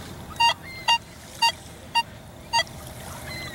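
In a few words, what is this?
metal detector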